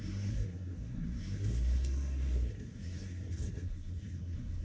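Safari vehicle's engine idling, a low rumble that swells for about a second roughly two seconds in.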